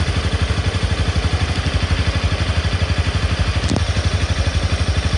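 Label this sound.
engine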